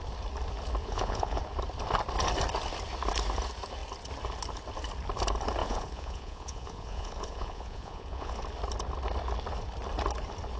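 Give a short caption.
Bicycle rolling fast over a rough dirt forest road: a steady low rumble of wind buffeting the camera microphone, with tyre noise and frequent short rattles and knocks from the bumps.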